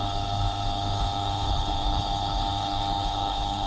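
Steady electrical hum made of several held tones, from a low hum up to a high whine, unchanging throughout.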